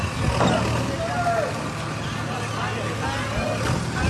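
Indistinct voices of people talking over a steady low motor hum.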